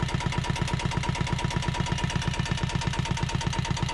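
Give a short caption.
Bukh DV10 single-cylinder marine diesel running at a steady idle with a rapid, even chug, warming up before its oil service.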